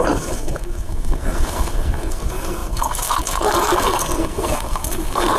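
Water splashing and sloshing beside a kayak as a hooked redfish thrashes at the surface by the popping cork, the splashing heaviest a few seconds in, over a steady low rumble.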